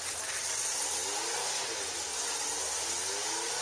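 Ariel Atom 500's V8 engine running while stationary, its pitch rising and falling as it is revved a couple of times through the middle.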